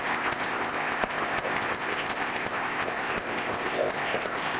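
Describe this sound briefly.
Theatre audience applauding steadily: a dense, even clapping that holds at one level.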